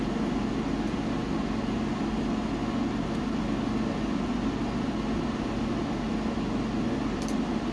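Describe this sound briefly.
Wood-burning stove running with a steady whirring hum and a low drone, with a couple of faint ticks.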